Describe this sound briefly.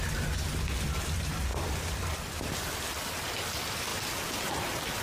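Steady rain falling, with scattered drips and splashes.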